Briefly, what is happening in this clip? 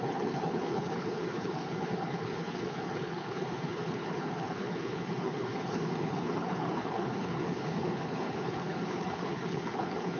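Steady road and engine rumble from inside a moving car's cabin.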